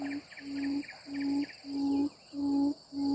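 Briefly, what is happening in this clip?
Quail calling at a net trap.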